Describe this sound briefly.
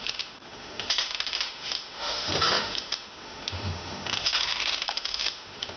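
Lego double-action pistol's plastic mechanism clicking and clattering, shot after shot, as it is worked and fired: many sharp clicks, irregular and often in quick clusters.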